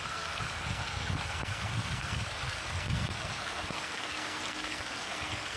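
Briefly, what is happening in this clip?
Shallow water flowing steadily through stone-lined channels, a constant rushing trickle, with a few low bumps and clicks scattered through it.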